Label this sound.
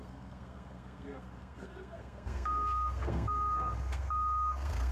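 reversing alarm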